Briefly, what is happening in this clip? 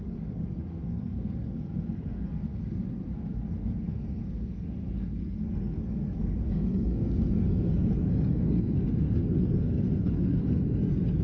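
Boeing 737-800's CFM56-7B turbofan engines at takeoff power, heard from inside the cabin as a loud, steady low rumble during the takeoff roll.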